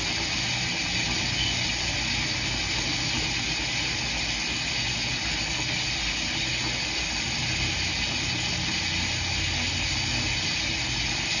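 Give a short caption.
Steady hiss with no change in level, broken by a few faint clicks.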